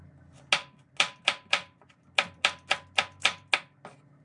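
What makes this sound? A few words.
knife chopping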